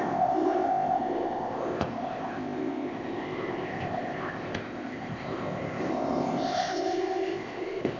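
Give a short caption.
Porsche 911 race car's flat-six engine accelerating hard through the gears: the revs climb in several rising sweeps, each broken off by an upshift.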